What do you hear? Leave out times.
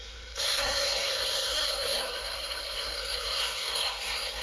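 Damascus roughing gouge cutting a spinning red oak blank on a JET wood lathe: a rough, rasping cut over the steady hum of the lathe.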